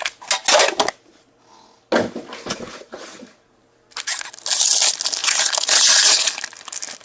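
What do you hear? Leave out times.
An Upper Deck Premier hockey card box being torn open and its pack's wrapper ripped and crinkled, in a string of short sudden bursts.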